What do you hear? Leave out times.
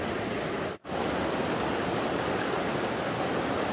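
Stream water rushing steadily and loudly.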